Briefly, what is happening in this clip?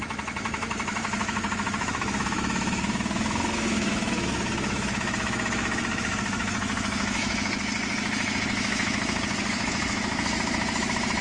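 2010 Selva Goldfish 4 hp four-stroke outboard, a Yamaha F4 clone with a single-cylinder engine, idling steadily just after starting.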